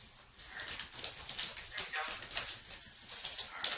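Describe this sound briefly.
Plastic or foil blind-pack wrapping being crinkled and torn open by hand, an irregular run of sharp crackles.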